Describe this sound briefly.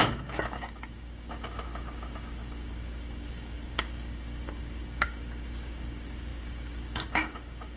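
Vegetables sizzling gently in a stainless steel frying pan as shredded cabbage is added and stirred with a wooden spoon.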